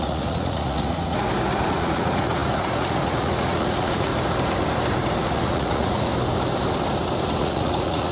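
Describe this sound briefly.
Belt-driven crop thresher running steadily along with its drive engine as bundles of cut crop are fed into it.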